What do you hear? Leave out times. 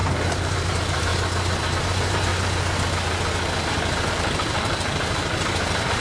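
Lycoming O-320 four-cylinder engine of a Zenair CH-300 running steadily at low taxi power, heard from inside the cockpit, its two-blade metal propeller turning.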